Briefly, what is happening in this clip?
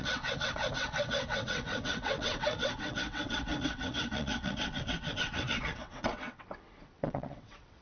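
Hacksaw cutting through the protruding end of a wooden hammer handle and its glued-in wooden wedge.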